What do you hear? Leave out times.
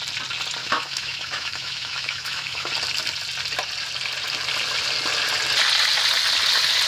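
Free-range chicken pieces frying in their own fat in a large metal pot, sizzling steadily as a spoon stirs them, with a few knocks of the spoon against the pot.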